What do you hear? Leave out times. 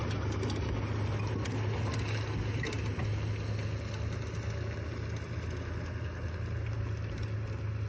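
Yamaha 115 outboard motor running under throttle to power the boat onto its trailer.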